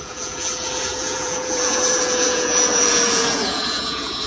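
FMS BAE Hawk and Futura electric ducted-fan model jets flying by with a steady high whine that grows louder, then drops in pitch about three and a half seconds in.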